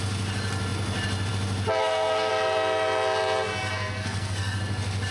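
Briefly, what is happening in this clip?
CSX diesel locomotive hauling a freight train sounds its air horn in the grade-crossing pattern: long, long, short, long. A steady low rumble runs underneath the horn as the train approaches.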